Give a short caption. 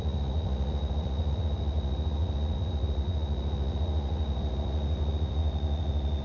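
Light training aircraft's piston engine running steadily, heard inside the cockpit through the intercom, with a thin steady high whine over the engine drone.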